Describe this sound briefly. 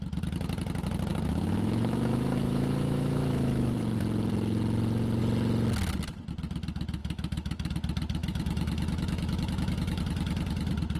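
2008 Yamaha V Star 1100 Classic's air-cooled V-twin running through Jardine Rumblers drag pipe slip-on exhausts. It gives a quick blip.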